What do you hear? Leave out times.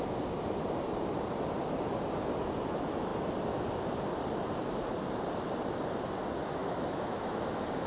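Gentle ocean surf.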